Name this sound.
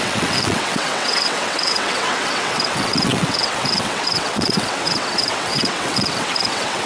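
insect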